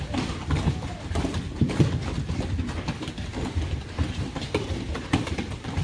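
Many children's bare feet running on foam floor mats and a wooden floor: a dense, irregular run of soft thuds.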